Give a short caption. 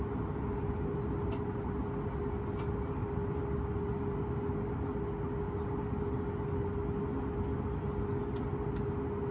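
Cabin noise of a Boeing 737 MAX 8 on the ground with its CFM LEAP-1B engines at idle while it taxis slowly: a steady rushing hum with one constant mid-pitched tone.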